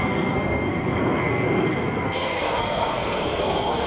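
Fighter jet engines running at landing-approach power as the jet comes down onto the runway: a steady jet roar with a high whine, and a second, higher whine joining about two seconds in.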